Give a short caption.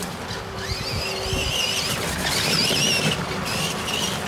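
Tamiya Clodbuster RC monster truck's electric motors and gears whining, the pitch rising and falling as the throttle is worked in repeated bursts of driving. Its tyres hiss through water on wet asphalt.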